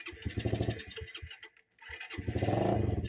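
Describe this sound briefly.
Suzuki R150 motorcycle's single-cylinder four-stroke engine running just after an oil change.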